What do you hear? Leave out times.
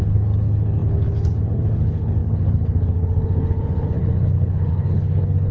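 A vehicle under way, heard from inside it: a steady low rumble with a faint whine that slowly rises in pitch.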